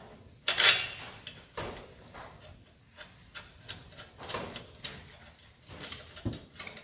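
Small metallic clicks and taps of a bolt and spacer being handled at the lower mounting bracket of a motorcycle crash bar and water pump protector. There is a sharper click about half a second in and a louder clatter near the end.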